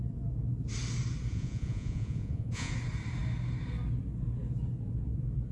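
A woman sighing twice: two long breaths, the first about half a second in and the second right after it, over a steady low hum.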